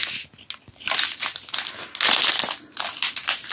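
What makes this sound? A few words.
plastic bag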